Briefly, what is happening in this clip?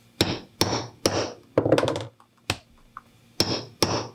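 A white mallet striking a small leather punch, driving it through leather into a wooden board: sharp knocks in bursts of four or five quick blows with short pauses between, each burst punching one stitching hole.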